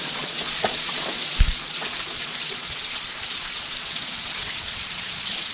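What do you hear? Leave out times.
Water from a natural spring waterfall running steadily.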